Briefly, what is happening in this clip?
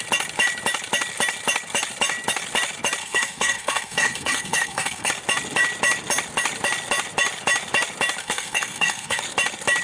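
Propane-powered Propane Hammer post driver with a top-mount adapter hammering a steel U-channel sign post into the ground.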